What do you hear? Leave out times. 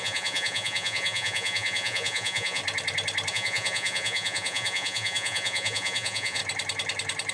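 Cummins PT injector flow test bench running its automatic test: the bench's drive runs steadily with a rapid, even knocking as the clamped injector is cycled.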